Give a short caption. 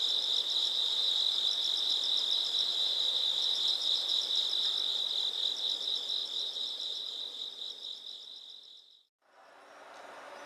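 Crickets chirping in a steady night chorus, a fast pulsing trill held at one high pitch.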